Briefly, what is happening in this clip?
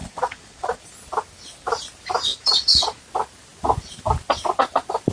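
Chickens clucking softly.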